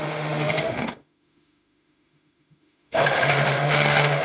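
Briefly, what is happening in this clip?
Hand-held immersion blender running in a glass jar, whipping milk, egg and oil into mayonnaise.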